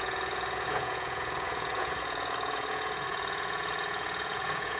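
Jensen Model 75 live steam engine running steadily, with a fast, even beat over a hiss of escaping steam.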